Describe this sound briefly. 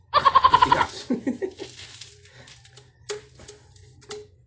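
A man straining to force a PVC pipe into a stiff fitting.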